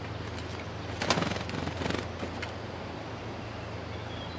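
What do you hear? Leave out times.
Stripe-throated bulbul calling.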